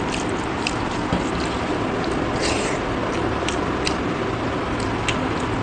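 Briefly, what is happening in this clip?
Rice being squished and mixed with curry by hand on a metal plate, with scattered small wet clicks and chewing, over a steady background hiss.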